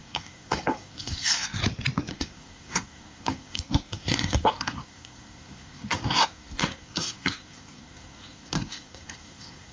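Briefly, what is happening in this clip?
Handling noise: irregular sharp clicks and short rustling, rubbing bursts as hands and fabric move against the camera's microphone.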